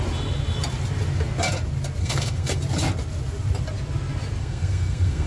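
Steady low engine rumble of street traffic, with a few sharp clinks of a metal spoon against stainless-steel containers about one and a half to two and a half seconds in.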